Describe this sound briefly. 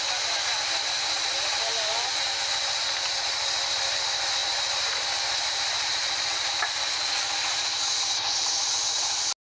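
A sawmill band saw blade ripping lengthwise through a thick, wide wooden slab.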